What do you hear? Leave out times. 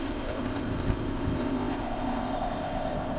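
Kawasaki Ninja ZX-25R inline-four running through a Yakuza R7 aftermarket exhaust, heard onboard while riding.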